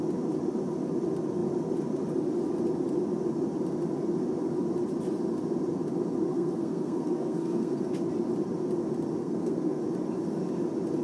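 Steady cabin rumble inside a Boeing 737-300 rolling on the ground after landing, its CFM56 jet engines running at low power.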